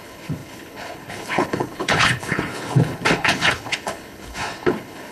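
A Briard dog rummaging in a low shelf of clothes and boxes: irregular rustling, scraping and light knocks, loudest about two seconds in.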